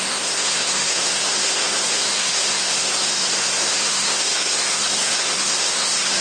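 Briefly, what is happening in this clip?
Atlas Copco ZR300 oil-free air compressor running unloaded: a steady, high-pitched rushing hiss that does not change.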